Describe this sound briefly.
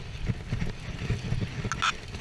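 Scott mountain bike descending a dirt trail.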